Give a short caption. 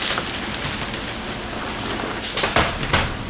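Cardboard packaging of an acrylic paint set being slit open and handled with a folding knife: irregular crinkling, scraping and crackling with scattered sharp clicks.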